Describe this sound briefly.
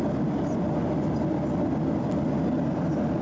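Steady cabin noise of a Boeing 737-800 in flight, heard from a window seat over the wing: an unchanging engine and airflow drone with a faint steady hum in it.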